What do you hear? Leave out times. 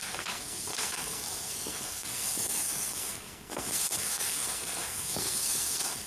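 Hands rubbing and smoothing a glossy cover sheet flat over a sticky diamond painting canvas: a soft swishing hiss that swells and fades several times, with a few light ticks.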